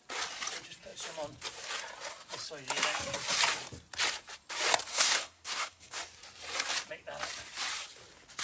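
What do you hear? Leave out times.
Wooden hand float scraping and rubbing over wet concrete in a long series of uneven back-and-forth strokes, smoothing it level around a drainage chamber.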